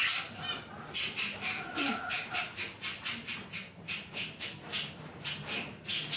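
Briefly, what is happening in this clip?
Budgerigar calls: a short rising chirp.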